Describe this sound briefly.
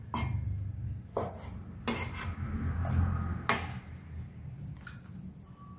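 Cleaver knocking on a wooden chopping board while halving soaked shiitake mushrooms.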